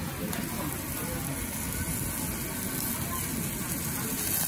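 Meat sizzling on a small tabletop yakiniku grill over the steady low rumble of the grill's smoke-extraction fan, with a couple of faint clicks from metal tongs. The sizzle grows brighter near the end as the slice is moved on the wire mesh.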